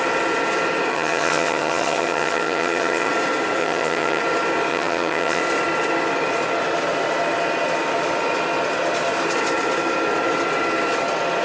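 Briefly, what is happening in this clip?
Tractor engine and mower driveline running steadily under load as it cuts through brush, heard from inside the cab, with a steady gear whine and occasional sharp clicks.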